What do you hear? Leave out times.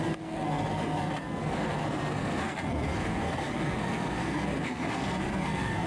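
Peterbilt 320 garbage truck with a Heil Formula 7000 automated side-loader arm: the truck's engine running while the hydraulic arm tips a cart over the hopper and lowers it back to the curb.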